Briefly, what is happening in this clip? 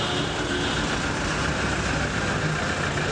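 Steady street traffic noise, with vehicle engines running close by.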